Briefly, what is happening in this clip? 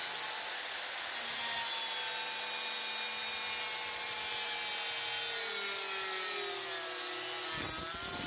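Makita circular saw fitted with a thin 1 mm cutting disc, cutting through the van's sheet-steel roof panel.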